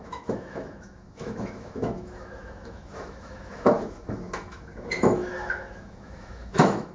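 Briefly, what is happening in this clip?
Hammer tapping on metal.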